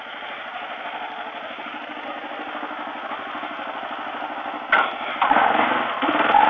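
Motorcycle engine with a Delkevic aftermarket muffler idling quietly, a steady fast-pulsing note. There is a sharp click about four and a half seconds in, and a few louder knocks after it.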